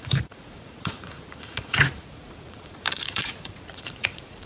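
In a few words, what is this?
slime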